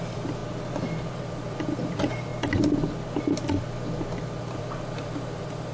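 A handful of computer keyboard and mouse clicks, bunched about one and a half to three and a half seconds in, over a steady low hum.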